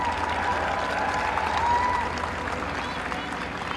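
Audience applauding, easing off slightly in the second half.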